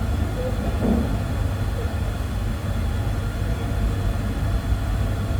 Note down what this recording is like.
Heating pipes often carry sound around buildings. Here the voices of people in the Mensa cafe a floor below mix in the with the system hums and hisses.